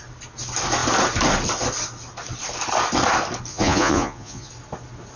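Irregular rustling and soft knocks of cardboard tubes and craft supplies being gathered up and handled.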